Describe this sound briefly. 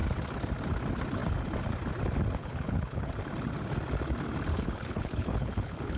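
Class 37 diesel locomotive's English Electric V12 engine working hard under power as it pulls away, heard close alongside the engine room.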